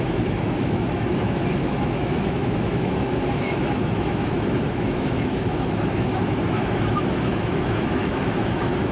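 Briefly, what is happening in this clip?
Steady airliner cabin noise: a low, even rush of air from the cabin ventilation, with passengers' voices in the background and a few light clicks and knocks.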